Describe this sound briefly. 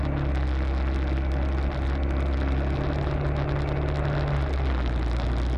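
Arctic Cat ATV engine running steadily while riding, a constant low drone whose pitch shifts slightly a couple of times, under a steady hiss of wind and terrain noise.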